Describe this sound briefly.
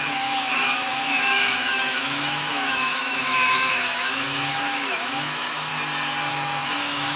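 Handheld electric circular saw ripping a long wooden board lengthwise, its motor whine wavering with the load of the cut.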